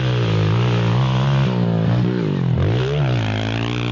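Small Honda dirt bike's single-cylinder engine revving under load on a dirt trail, its pitch dropping and rising several times as the rider works the throttle through the turns.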